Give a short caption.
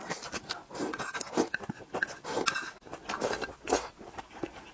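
Close-miked slurping of spicy noodle soup from a spoon, with wet chewing and lip smacks in quick irregular clicks.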